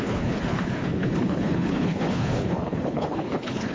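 Strong storm wind rushing and buffeting against the microphone, over the low rumble of the storm-chase vehicle. The wind is from a tornadic supercell's outer circulation.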